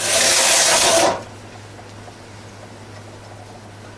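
Singer Mod 155 bulky knitting machine's carriage drawn across the needle bed to knit one row: a rasping slide for about a second and a half that swells and then dies away.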